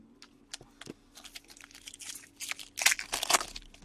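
Foil wrapper of a trading-card pack crinkling and crackling as it is handled, in irregular bursts that are loudest about three seconds in.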